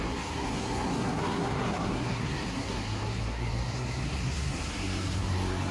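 Road traffic on a rain-soaked street: cars pass with tyres hissing on the wet tarmac over a low engine hum. The hiss swells as a car goes by about a second or two in and again near the end.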